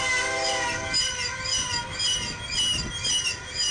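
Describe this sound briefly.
Loaded coal hopper cars rolling past on steel wheels, with a steady rumble and a continuous wavering, high-pitched squeal of wheels against the rail.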